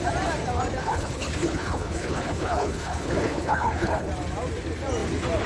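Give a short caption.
Onlookers' voices chattering over a steady low rumble from a fire engine running nearby.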